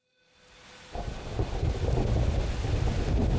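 Low rumbling ambience with a crackling, rain-like patter, coming in suddenly about half a second in after silence.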